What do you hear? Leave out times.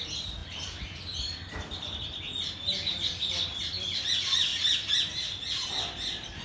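Many aviary birds chirping and twittering without a break, with occasional harsher calls.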